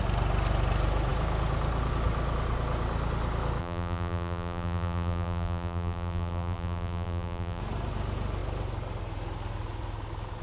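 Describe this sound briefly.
John Deere tractor's diesel engine running steadily as the tractor pulls a forage loading wagon past.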